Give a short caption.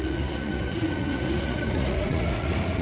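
Hankyu 8300-series electric train accelerating away from a station platform.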